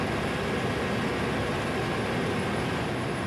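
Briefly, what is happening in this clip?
Helicopter cabin noise in flight: the loud, steady drone of the engine and rotor, with a thin steady high whine over it.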